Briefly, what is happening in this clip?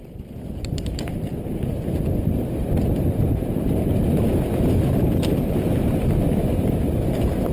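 Specialized Demo 8.1 downhill mountain bike riding fast down a dirt forest trail: a loud low rumble of wind on the helmet camera's microphone and tyres on dirt, with a few sharp clicks and rattles from the bike over bumps.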